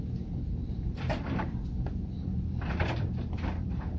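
A cat licking and chewing food in two short runs, about a second in and again around three seconds, over a steady low hum.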